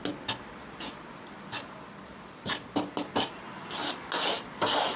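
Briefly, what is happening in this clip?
A metal spoon stirring dry flour and cornstarch in a wooden bowl: repeated scrapes and taps of the spoon against the bowl.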